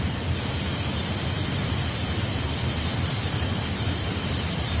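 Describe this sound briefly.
Steady hiss of falling water in the forest.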